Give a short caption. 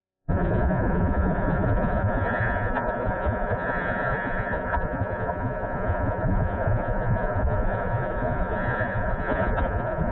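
Muffled wind buffeting and tyre-on-road rumble picked up by an action camera while cycling.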